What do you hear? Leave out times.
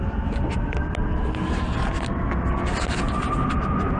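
Metro train heard from inside the car: its electric traction motors whine and rise steadily in pitch as the train accelerates, with scattered clicks and rattles from the car.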